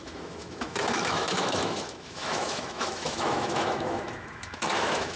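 Galvanized steel wire mesh screen being pulled down from wooden soffit framing: irregular bursts of scraping and rattling, the loudest about four and a half seconds in.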